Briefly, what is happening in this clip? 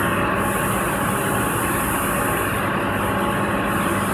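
PET preform injection molding machine running.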